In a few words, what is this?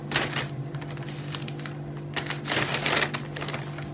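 plastic bag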